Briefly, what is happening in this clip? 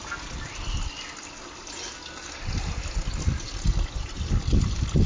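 Uneven low rumbling noise for most of the clip.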